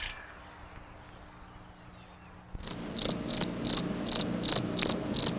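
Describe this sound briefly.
Birds calling in separate bouts of rapid repeated chirps and trills, with dead silence between the bouts.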